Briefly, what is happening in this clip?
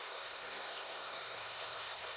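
Desktop CNC router's spindle running at high speed while a 1/8" bit mills through 2 mm aluminium sheet. It makes a steady hissing whine of machining.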